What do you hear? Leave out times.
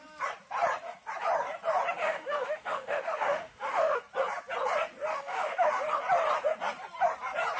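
A pack of hunting dogs barking and baying continuously at a wild boar, many barks and yelps overlapping with no break.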